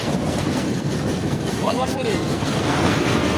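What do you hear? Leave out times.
Indian Railways passenger train running at speed, heard from an open coach doorway: a steady rumble of wheels on rails mixed with rushing air.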